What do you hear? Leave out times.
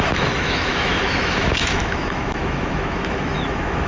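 Irregular clicks and knocks of footsteps and the phone being handled on a dog walk, over a steady outdoor hiss.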